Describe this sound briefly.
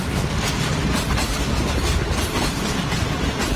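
Pakistan Railways Shalimar Express passenger coach running along the track: a steady low rumble with irregular clicks and knocks of the wheels over the rails, heard from the coach's open window.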